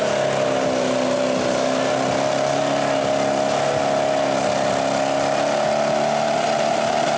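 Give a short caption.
Twin-engine Ford diesel mud truck running at full throttle through the mud.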